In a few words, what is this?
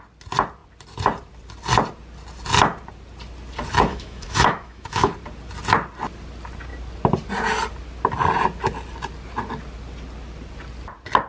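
knife chopping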